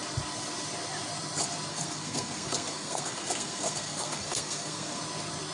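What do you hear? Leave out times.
Tailor's scissors snipping through blouse fabric on a cutting table.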